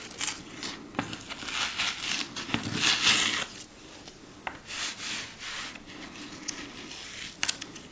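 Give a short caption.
A thin metal spatula scraping and prising between a flood-damaged watercolor and its fibrous backing board, with soft tearing of paper fibres as the failed adhesive lets the layers separate.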